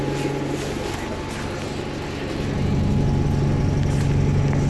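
Wright StreetLite single-deck bus's engine heard from inside the passenger cabin: a steady low drone that grows louder about halfway through.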